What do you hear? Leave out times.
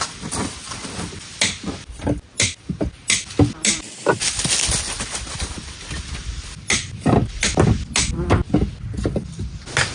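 Hand-tool work on wood.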